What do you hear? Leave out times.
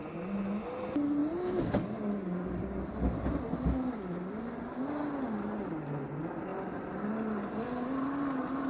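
Electric motor and gearbox of an RC rock crawler whining as it crawls over rock, the pitch rising and falling as the throttle is worked.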